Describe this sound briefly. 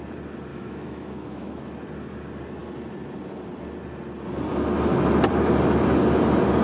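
Tractor engine and Bush Hog rotary cutter running steadily across a field.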